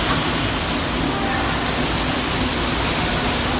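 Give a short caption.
Water splashing as a small child jumps into a pool and swims, over the steady wash of pool noise.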